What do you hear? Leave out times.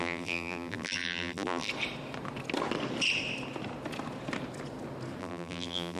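Tennis balls being hit in rallies on a hard court.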